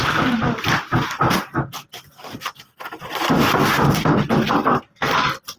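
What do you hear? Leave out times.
Thin wooden door-skin veneer being torn from an old door and its loose strips handled, a dry crackling and rustling in two bouts.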